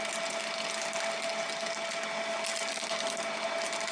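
Thick ragda of mashed chickpeas and potato simmering in a non-stick pan, its bubbles popping in small scattered crackles with a brief flurry about two and a half seconds in, over a faint steady hum.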